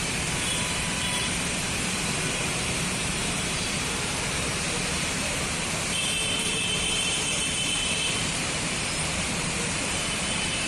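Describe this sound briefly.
Gridlocked city traffic.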